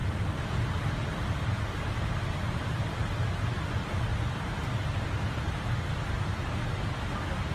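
Steady cockpit noise of a jet airliner in cruise: a constant rush of air with a deep low hum underneath, unchanging throughout.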